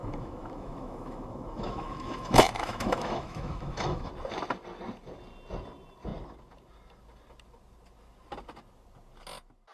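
Car crash heard from inside a following car over steady road noise: a loud impact about two and a half seconds in, then a run of bangs and clatter as a car strikes the roadside barrier and rolls onto its roof.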